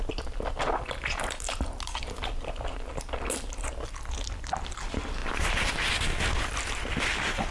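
Close-miked eating sounds of spicy cheese instant noodles: slurping a chopstick-load of noodles, then wet chewing and mouth smacks, with a longer hissing noise about two-thirds of the way through.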